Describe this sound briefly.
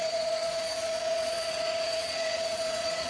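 JML eVac bagless handheld vacuum cleaner running with a steady high whine.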